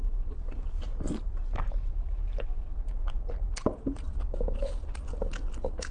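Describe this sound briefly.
Close-miked eating: a person biting and chewing a pan-fried stuffed vegetable pocket pie.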